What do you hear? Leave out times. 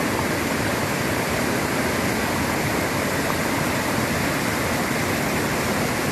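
Muddy floodwater rushing across a washed-out road and pouring off its broken edge.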